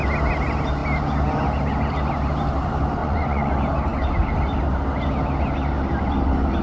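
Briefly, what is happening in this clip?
Canada goose goslings peeping: runs of short, high-pitched chirps that come and go, over a steady low hum.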